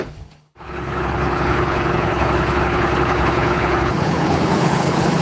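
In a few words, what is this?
boat engine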